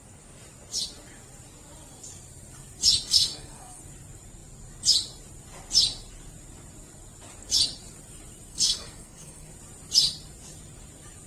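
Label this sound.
bird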